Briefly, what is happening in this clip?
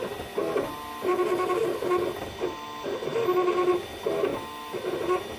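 Cube 3 3D printer printing.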